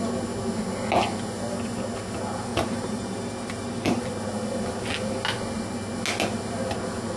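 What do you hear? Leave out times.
Sharp, irregular plastic clicks from a small screwdriver working at the plastic display frame of an Alcatel One Touch 918D mobile phone, the frame's clips clicking, about eight in all.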